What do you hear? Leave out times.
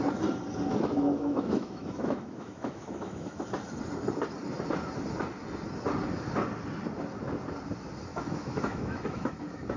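Steam-hauled passenger train running, its carriage wheels clicking and clattering over rail joints and points.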